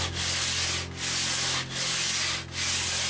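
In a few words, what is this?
wood scraping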